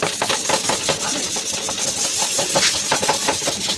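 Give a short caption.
Wet 600-grit sandpaper rubbed back and forth by hand over a plastic motorcycle headlight lens, in steady rhythmic scratching strokes, sanding off the yellowed outer layer.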